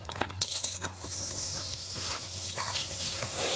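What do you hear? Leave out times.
Knocks and clinks of a wooden board and a tape measure being handled at a miter saw station while measuring lumber.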